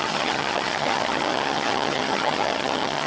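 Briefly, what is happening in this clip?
Pond water gushing out through an opened outlet and splashing down into a concrete drainage pit, a steady rush as the pond is being drained to lower its level.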